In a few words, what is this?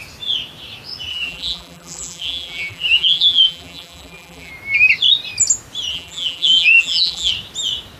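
songbird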